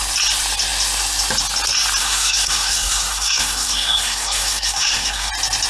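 Khvorost dough deep-frying in hot oil in a pot. It gives a steady high sizzle with fine crackling and four louder spits about a second and a half apart.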